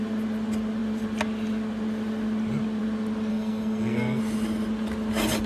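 Light metal clicks and a short rattle as a disc brake caliper is handled and fitted against a steel brake rotor, over a steady low hum in the shop. The clicks come singly about a second and a second in, then a quick cluster about five seconds in.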